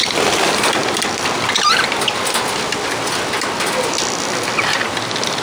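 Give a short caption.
Budgerigars in an aviary giving short, scattered chirps and warbles, among many sharp ticks and clicks.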